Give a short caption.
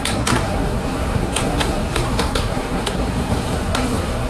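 Computer keyboard typing: faint, scattered keystrokes in short runs of clicks.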